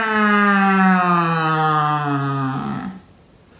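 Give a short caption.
A woman singing a vocal siren on an 'ng' sound.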